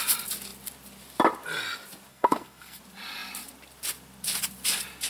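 Concrete cinder blocks knocking together, two sharp clacks about a second apart, between footsteps as the blocks are carried and handled.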